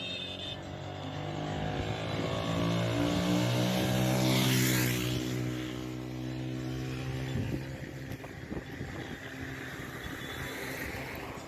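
A motor vehicle passes along the road: its engine and tyres grow louder, peak about four and a half seconds in, then fade away.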